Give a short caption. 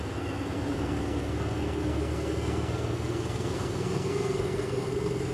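ZCU-20 diesel-electric locomotive running under load as it pulls a passenger train away, its engine droning steadily.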